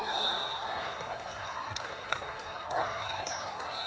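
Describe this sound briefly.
Gym game noise in a large echoing hall: many spectators talking and calling out at once.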